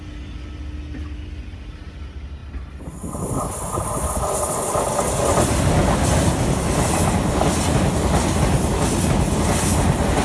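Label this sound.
train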